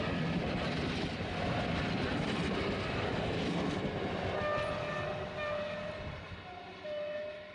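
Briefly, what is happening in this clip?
The multi-tone air horn of diesel-electric locomotive 64-0920-0, rebuilt with a GM/EMD engine, sounds a rapid series of short blasts on changing notes.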